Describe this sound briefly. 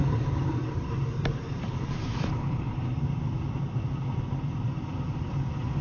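Gas furnace running: the draft inducer motor's steady hum, in a unit the homeowner reports as loud.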